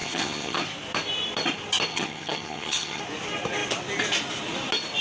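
Heavy butcher's knife chopping beef against a wooden chopping block: an irregular run of about a dozen sharp knocks.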